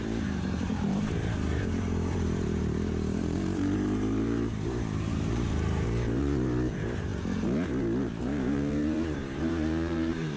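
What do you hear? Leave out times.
Dirt bike engine revving, its pitch rising and falling with the throttle.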